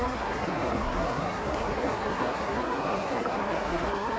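Steady rushing noise of wind and running water, with a deep rumble at times from wind buffeting the microphone.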